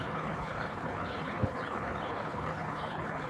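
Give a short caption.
Outdoor dusk ambience.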